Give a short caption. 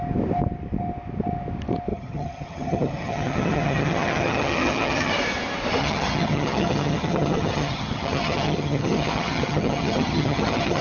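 A level crossing warning bell ringing in steady pulses as a JR Freight train approaches.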